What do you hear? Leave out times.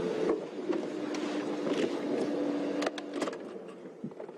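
Open safari vehicle's engine running as it drives slowly off-road over rough ground, with knocks and rattles from the bodywork.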